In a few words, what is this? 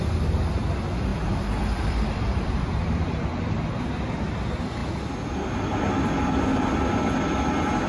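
train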